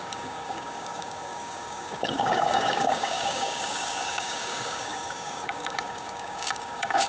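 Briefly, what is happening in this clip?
Scuba diver's regulator underwater.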